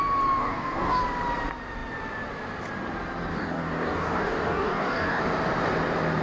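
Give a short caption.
Fire engine siren sounding, its pitch falling slowly.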